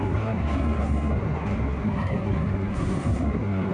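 Tram running, heard from inside the passenger car: a steady low traction-motor hum over wheel-on-rail rumble, with a brief hiss about two and a half seconds in.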